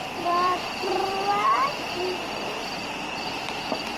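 A few short rising animal calls in quick succession, the last ones climbing higher, over a steady high-pitched buzzing background; two sharp clicks near the end.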